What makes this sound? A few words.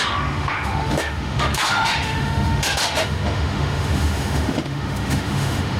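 clatter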